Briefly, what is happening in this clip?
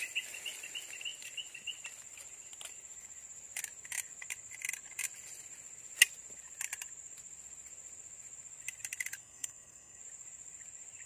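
Outdoor insect chorus: a steady high-pitched insect trill.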